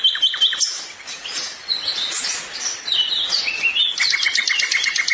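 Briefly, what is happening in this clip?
Songbird singing: phrase after phrase of rapid trills and high chirps, with short pauses between phrases.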